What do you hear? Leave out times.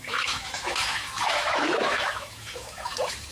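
Water sloshing and splashing around people wading chest-deep and groping by hand underwater, in irregular surges.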